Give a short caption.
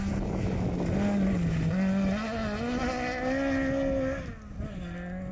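Rally car at speed on a gravel stage, its engine revving hard, the pitch dipping at gear changes.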